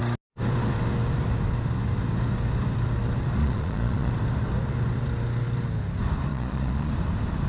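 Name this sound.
engine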